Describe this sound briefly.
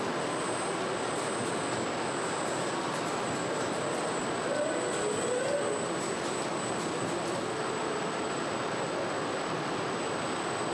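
Steady, loud running noise of an automated production line: a dense machine hiss and hum with a thin high whine throughout.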